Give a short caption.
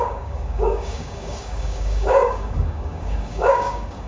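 A dog barking.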